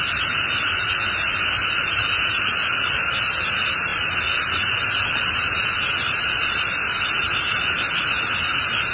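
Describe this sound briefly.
Steady, even hiss with no change in level, with a faint, short squeak now and then.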